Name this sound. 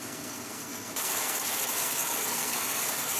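frying food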